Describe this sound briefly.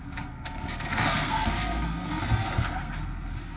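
Automated side-loader garbage truck emptying wheeled carts.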